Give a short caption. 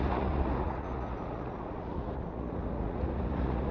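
Wind rushing over an action camera's microphone in flight under a tandem paraglider, a steady rough rush with three brief louder gusts.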